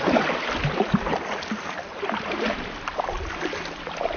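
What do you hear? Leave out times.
Water lapping and splashing against a kayak's hull, with irregular small knocks and clicks.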